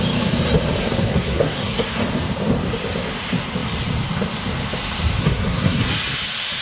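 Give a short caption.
GWR King class 4-6-0 steam locomotive 6023 blowing steam from its open cylinder drain cocks.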